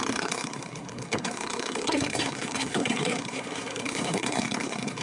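Spinning fishing reel whirring as it is cranked, with a few sharp knocks of handling near the middle.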